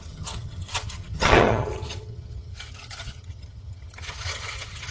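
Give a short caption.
Footsteps crunching through dry vegetation, an irregular run of crackles and snaps.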